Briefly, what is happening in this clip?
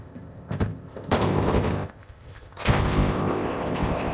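A car engine running at low revs with road noise while driving in traffic.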